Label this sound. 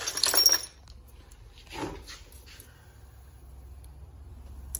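metal parts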